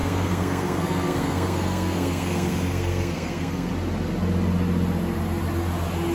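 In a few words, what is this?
diesel train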